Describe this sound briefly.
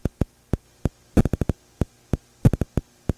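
The soundless track of a silent film transfer.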